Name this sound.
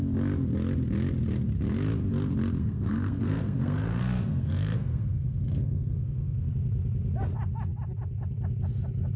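ATV engine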